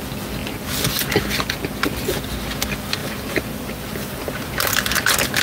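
Paper burger wrapper crinkling and rustling in short, faint bursts as fingers pick food out of it, with a louder flurry of crinkles a little under five seconds in.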